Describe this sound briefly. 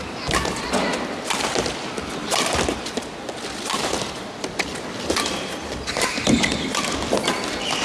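Badminton rally.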